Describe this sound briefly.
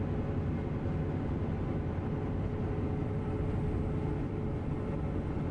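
Steady cabin noise inside a moving Mitsubishi-engined medium coach bus: a constant drone of engine and road noise with a few unchanging hum tones.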